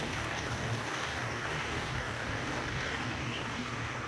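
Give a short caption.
Steady rush of flowing water from a stream, unchanging throughout.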